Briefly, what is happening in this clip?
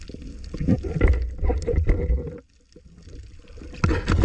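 Muffled underwater water noise heard through a submerged camera.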